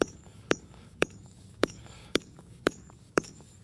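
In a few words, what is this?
bush hammer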